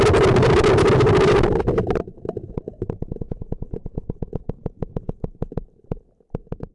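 FPV racing drone's motors running loudly and overloading the onboard camera's microphone as the drone goes under the water after a propeller failure. About one and a half seconds in, the steady noise cuts out to scattered crackling clicks that thin out and stop near the end.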